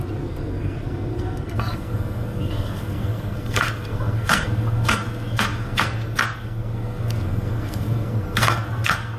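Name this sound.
kitchen sounds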